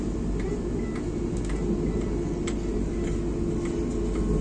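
Running noise of a moving passenger train heard from inside the coach: a steady low rumble with a few scattered light clicks, and a faint steady hum that comes in partway through.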